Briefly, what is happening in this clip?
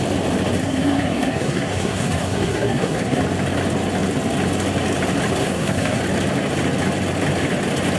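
Rice combine harvester's diesel engine running at a steady, unchanging pitch, with a dense mechanical noise over it.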